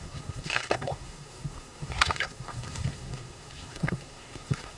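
Hand-pump water filter being worked, pond water squirting through it into a plastic bottle in short spurts, a few strokes about a second and a half apart.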